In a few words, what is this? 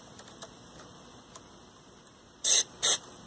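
spray can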